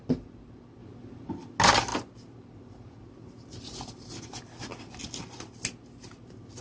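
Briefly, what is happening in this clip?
Handling noise from a clamp meter, its nylon holster and its plastic clamshell packaging: scattered rustles, scrapes and clicks.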